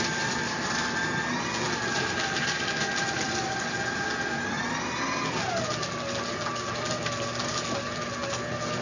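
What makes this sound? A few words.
paper shredder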